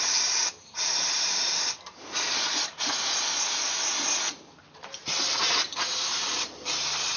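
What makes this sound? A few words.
aerosol spray can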